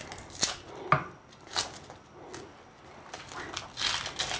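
Kitchen knife cutting red onion on a wooden chopping board: a few separate cuts and knocks, then a quicker run of them near the end. The knife is not sharp enough.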